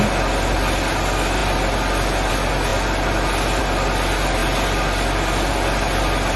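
5-axis dry chairside dental milling machine running: a steady, even mechanical whir and hiss with a constant low hum underneath.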